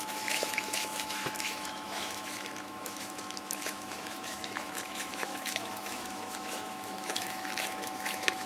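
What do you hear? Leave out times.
Rottweiler gnawing a raw deer bone.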